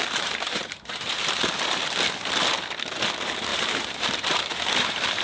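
Packing paper crinkling and rustling as layers of wrapping are pulled off, with a brief lull about a second in.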